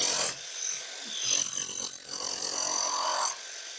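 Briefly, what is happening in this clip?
Handheld electric power tool chasing a channel into a plastered brick wall for electrical conduit.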